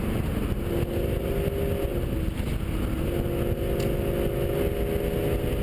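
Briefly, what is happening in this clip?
Nissan 240SX driving at road speed, heard from a camera mounted on the outside of the car body.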